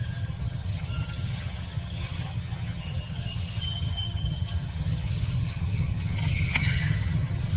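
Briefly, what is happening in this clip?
Forest ambience: a steady high insect drone with short chirps over a low rumble.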